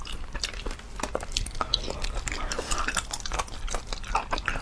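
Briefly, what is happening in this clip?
Close-miked wet chewing and biting of spicy shellfish, with many short sharp clicks coming thick and irregular throughout.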